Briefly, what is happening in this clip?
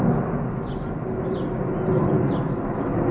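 Airbus Beluga XL's twin turbofan jet engines giving a steady rumble that swells and eases as it passes overhead in a banking turn. Small birds chirp throughout.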